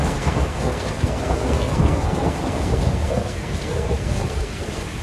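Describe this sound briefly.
Steady rain falling throughout.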